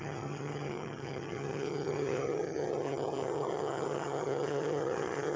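Chopper motorcycle engine running as the bike rides toward the listener, getting louder with a step up about one and a half seconds in as it approaches.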